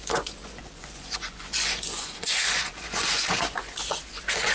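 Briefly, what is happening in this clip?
Pages of a large hardback book being flipped by hand: a run of soft, irregularly spaced paper swishes and rustles.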